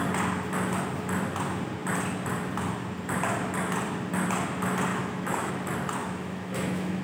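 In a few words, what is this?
table tennis ball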